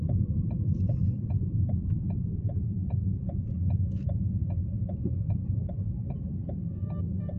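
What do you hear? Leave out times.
Car driving, heard from inside the cabin.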